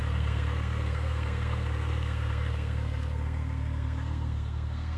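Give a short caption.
2008 Yamaha Nytro M-TX snowmobile's fuel-injected 1049 cc Genesis four-stroke triple idling steadily.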